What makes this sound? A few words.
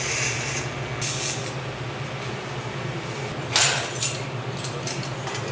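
TIG welder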